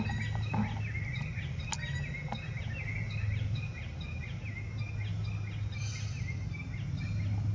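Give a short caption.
Small birds chirping and chattering in a dense, continuous run of short notes, over a steady low hum.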